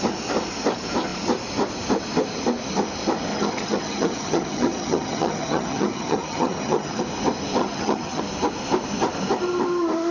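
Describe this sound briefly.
Steam locomotive working hard at the head of a train, heard from the carriages behind.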